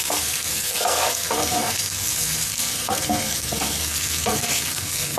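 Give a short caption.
Chopped green chillies and garlic sizzling in hot oil in a nonstick frying pan, with a wooden spatula repeatedly scraping and knocking against the pan as they are stirred.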